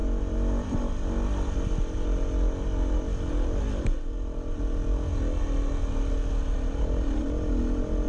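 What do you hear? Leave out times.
Dirt bike engine running under throttle, its pitch rising and falling as the rider revs and shifts.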